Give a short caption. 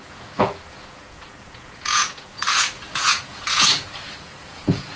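Scattered light clicks.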